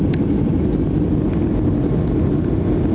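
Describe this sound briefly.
Passenger jet cabin noise during the climb after takeoff: the steady, loud low rumble of the engines and rushing air heard through the fuselage.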